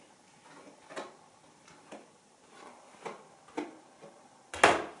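Hairbrush drawn through long hair: a brief swish with each stroke, about one every half second to second, then one louder thump near the end.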